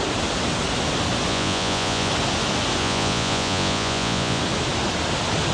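Steady, even rushing hiss of outdoor woodland ambience, with no distinct events; it falls away at the very end.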